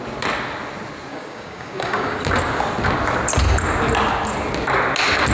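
Table tennis rally: the ball clicking sharply off bats and table, a lone click early, then a quick back-and-forth of hits about three a second from around one and a half seconds in, with a few low thuds among them.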